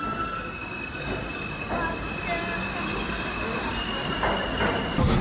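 New York City subway train in the station, its wheels squealing in several steady high tones over a rumble. About five seconds in, the sound cuts abruptly to louder street noise.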